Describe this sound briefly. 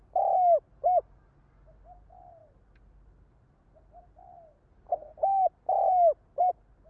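Spotted dove cooing in the stuttering style.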